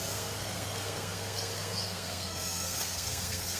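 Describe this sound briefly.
CNC lathe running a turning operation on a metal part: a steady machine hum from the spindle, with a higher hiss that switches on and off several times as the tool works.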